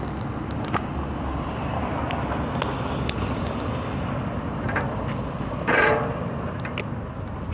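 Mountain bike rolling slowly over paving stones: a steady low rumble with scattered sharp clicks, and a brief, louder pitched sound about five and a half seconds in.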